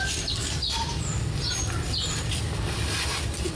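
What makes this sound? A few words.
rooster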